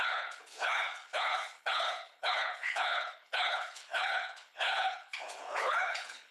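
Dogs barking steadily at a glass back door, about two barks a second, as someone arrives at it. One longer, drawn-out bark near the end.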